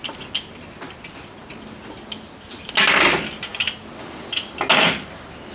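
Small metal and plastic shower-hose parts being handled on a work surface: scattered faint clicks, a scraping clatter about three seconds in, and a sharp metallic clack about five seconds in as the metal hose parts knock the surface.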